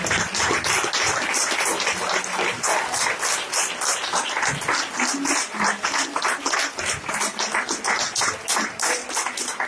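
Audience applauding, the claps landing together in a quick, even beat of about four a second.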